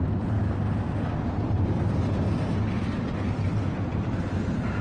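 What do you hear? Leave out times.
Double-stack intermodal freight cars rolling past at close range: a steady rumble of steel wheels on rail, with a few sharp clanks from the cars.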